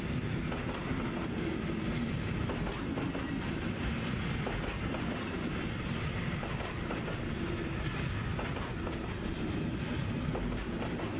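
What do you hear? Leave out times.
Freight train of flat wagons loaded with timber rolling past close by, its wheels clattering steadily over the rail joints.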